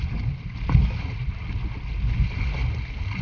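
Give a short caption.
Racing canoe under way: water rushing along the hull, with a fluctuating low rumble on the hull-mounted camera's microphone and an occasional faint knock.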